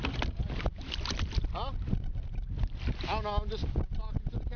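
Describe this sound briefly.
Wind buffeting the microphone in a steady low rumble, with choppy water around a kayak.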